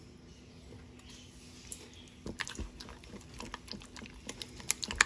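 Silicone spatula stirring a thick homemade Russian dressing in a bowl: irregular soft clicks and squelches, with a short cluster of louder taps about two and a half seconds in and again around five seconds.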